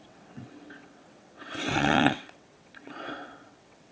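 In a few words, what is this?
breathing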